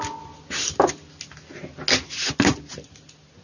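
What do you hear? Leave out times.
Nail-stamping handling sounds: polish scraped across a metal stamping plate and a silicone stamper pressed onto it, heard as about half a dozen short scrapes and taps.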